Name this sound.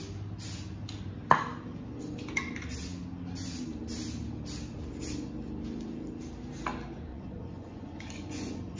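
spray paint can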